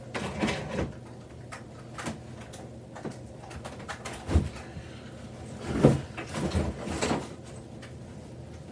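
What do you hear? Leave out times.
Scattered knocks, light clatter and rustling in a small room as someone moves about and handles things: the thuds and shuffles of items being picked up and set down.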